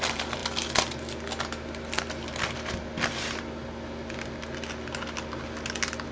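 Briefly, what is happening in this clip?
Foil potato-crisp packet being handled and opened: irregular crinkling and crackling of the foil.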